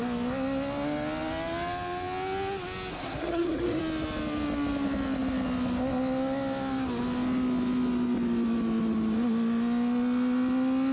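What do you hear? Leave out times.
Carburetted racing motorcycle engine under race load, its pitch climbing and falling again and again as the throttle is opened and closed through the corners.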